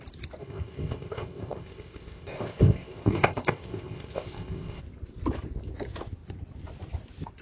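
Wind on the microphone with scattered knocks, the loudest a low thump about two and a half seconds in.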